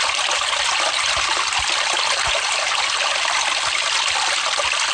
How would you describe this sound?
Small Water Spring
creek, nature, spring, water